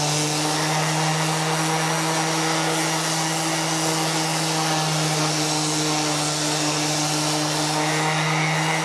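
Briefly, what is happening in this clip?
Dexter Power 230 W random orbital sander running steadily as it sands a log with an 80-grit disc: an even motor hum under the hiss of the abrasive on the wood.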